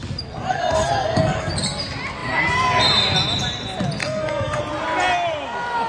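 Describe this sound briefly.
Voices shouting and calling over basketball play in a gym, with a basketball bouncing on the hardwood floor.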